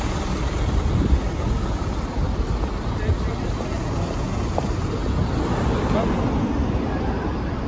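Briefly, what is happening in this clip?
City street traffic: cars and buses passing on a multi-lane road, a steady low rumble of engines and tyres with wind on the microphone.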